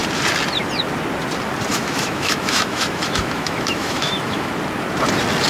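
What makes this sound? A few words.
knife chopping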